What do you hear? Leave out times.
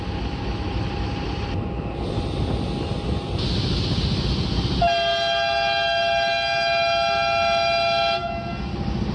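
Pakistan Railways ZCU-30 diesel locomotive's air horn sounding in three blasts.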